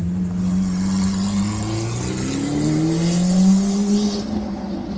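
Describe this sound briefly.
Lamborghini Aventador's V12 engine running at low revs.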